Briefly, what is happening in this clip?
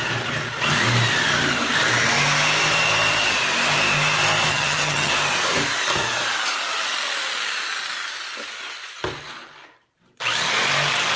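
Ryobi corded jigsaw cutting through plywood. Its motor pitch sags and rises as the blade loads and frees in the cut.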